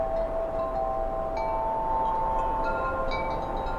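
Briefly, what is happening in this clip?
Wind chimes ringing.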